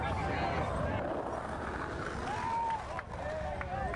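Crowd of street protesters: many voices talking and calling out over one another, over a steady low rumble of street noise.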